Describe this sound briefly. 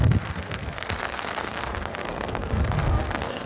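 Steady rain falling on a wet cobbled street, an even hiss dotted with many small drop ticks.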